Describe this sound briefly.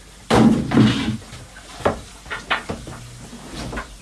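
Knocks and clatters of parts being handled at the open top of a large aquarium during a pump fitting.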